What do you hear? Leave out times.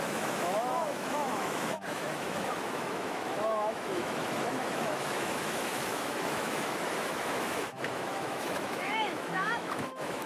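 Whitewater rapid rushing loudly around a raft in a narrow rock canyon, heard from aboard the raft. People on board shout a few times.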